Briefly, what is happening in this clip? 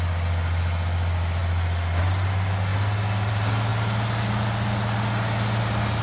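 International 1566 tractor's six-cylinder diesel engine running under load while pulling a rolling mulcher.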